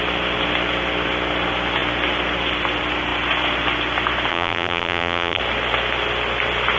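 Soft rain falling, a steady hiss with scattered faint drop ticks, heard through a nest-box camera's microphone with a low steady hum beneath.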